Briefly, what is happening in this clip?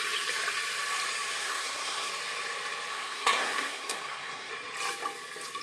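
Water poured into hot oil and crackled cumin in an aluminium pressure cooker, hissing and sizzling loudly as it hits the oil.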